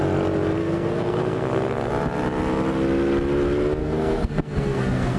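Small supermoto pit bike's engine under hard acceleration, its pitch rising steadily for about three and a half seconds, with a short break about four seconds in, like a gear change or throttle lift, before it pulls again.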